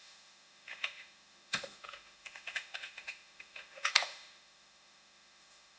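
Typing on a backlit computer keyboard: a quick, uneven run of key clicks starting about a second in, with one louder keystroke just after four seconds.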